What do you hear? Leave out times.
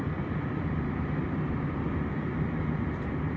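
Cabin noise of an Airbus A320-200 climbing after takeoff, heard from a window seat over the wing: a steady jet-engine drone with a low hum under the rush of air.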